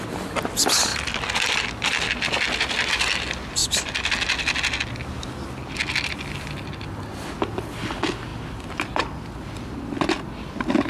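Plastic food packaging crinkling and rustling in rapid crackles as it is handled and opened, followed by a few sharp clicks and taps.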